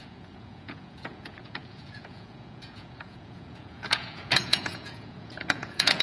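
Metal latch hardware on the rear door of a U-Haul box truck being worked by hand: scattered clicks, then two bursts of sharp metallic clatter, the first about three and a half seconds in and the second about five and a half seconds in.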